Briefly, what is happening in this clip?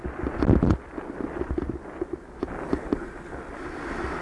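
Bicycle rattling and knocking as it rides over rough, patched tarmac.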